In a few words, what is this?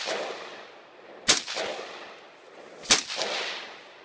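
rifle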